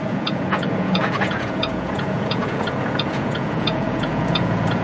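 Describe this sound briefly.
Semi truck's diesel engine and road noise heard inside the cab with a steady hum.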